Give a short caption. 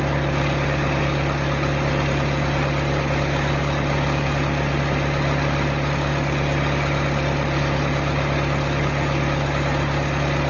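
Mitsubishi 4D31 four-cylinder diesel truck engine, installed as a boat's inboard engine, running steadily at a constant speed with a steady low hum.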